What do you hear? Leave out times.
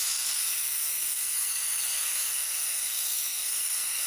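Pressurized sandblaster blasting abrasive from its hand nozzle onto a rusty steel lawn-tractor mower deck to strip the rust: a steady, unbroken hiss of air and sand.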